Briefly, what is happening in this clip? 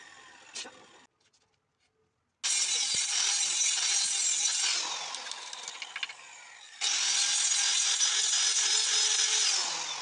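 Handheld electric circular saw cutting wood in short runs, its motor's whine falling away after each cut as the blade coasts down.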